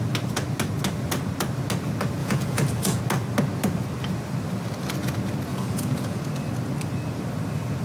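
Hammer blows driving a stake in for bender board edging: about fifteen quick, sharp strikes at roughly four a second, growing louder, that stop about three and a half seconds in. A few faint knocks and rustles follow.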